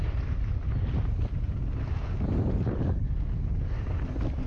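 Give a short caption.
Wind buffeting the microphone of a bike-mounted or rider-worn action camera while a mountain bike is ridden along a dirt singletrack, a steady low rumble. The bike's tyres and frame rattle and knock over the bumps of the trail throughout.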